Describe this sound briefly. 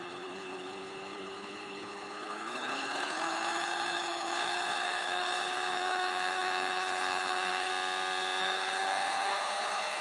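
Align T-Rex 600 RC helicopter's nitro glow engine.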